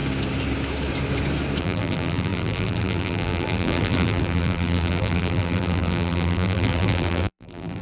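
GAZelle van motorhome on the move, heard from inside the cab: a steady low engine drone over road noise. Near the end it cuts out for an instant and comes back as quieter road noise.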